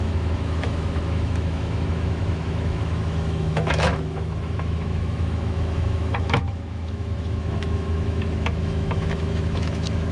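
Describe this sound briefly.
Cat 304 mini excavator's diesel engine running steadily under hydraulic load while the bucket digs a trench through soil and roots.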